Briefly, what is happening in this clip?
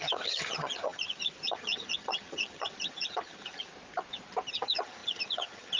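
Frizzle Cochin hen clucking to her chicks in short repeated clucks, while her two chicks peep over it in quick, high calls.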